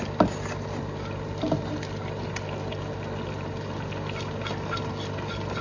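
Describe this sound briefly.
A thick mince-and-vegetable sauce being scraped out of a pan into a pot of noodles.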